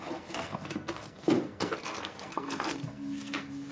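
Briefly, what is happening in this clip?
Hands searching through household things (papers by a printer, fabric storage boxes, bedding): an irregular run of knocks, taps and rustling.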